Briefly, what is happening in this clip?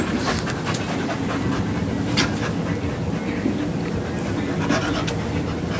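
A dog panting hard while at play, with a few light taps and scuffs from movement on the floor.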